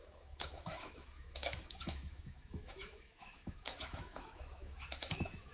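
Scattered sharp clicks of a computer mouse and keyboard, about seven in all, some in quick pairs, over a low steady hum.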